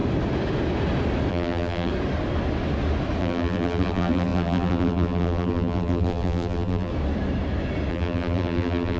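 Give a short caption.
Freight train passing close by: hopper and tank cars rolling on steel wheels over the rails, a steady, continuous rumble and rattle.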